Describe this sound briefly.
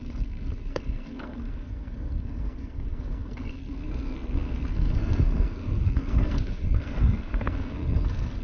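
Mountain bike riding fast down a steep, rough desert trail: a loud, constant clatter of tyres over rock and gravel, with rattling and knocking from the bike.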